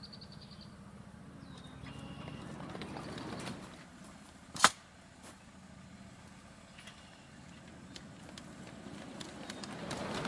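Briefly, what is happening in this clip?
A 1.5-inch-scale ride-on miniature train rolling along the track.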